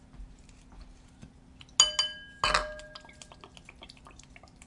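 A glass soy sauce bottle clinks twice against a small ceramic bowl about two seconds in, each clink ringing briefly, then soy sauce trickles and drips faintly into the bowl.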